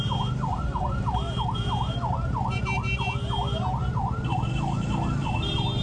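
A fast yelp siren, its pitch sweeping down and up about three times a second without a break, over the low hum of vehicles idling in traffic.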